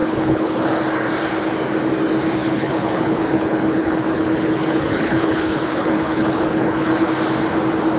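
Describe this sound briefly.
Steady jet turbine noise from aircraft idling on an airport apron: a constant high whistle over a lower steady hum and rushing noise.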